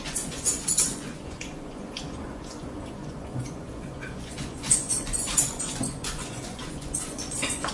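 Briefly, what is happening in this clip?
Metal forks clinking and scraping against dinner plates, coming in several short clusters of rapid clicks.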